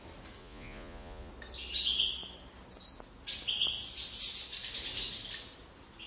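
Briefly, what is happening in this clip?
European goldfinches and other aviary finches twittering and singing in quick high phrases.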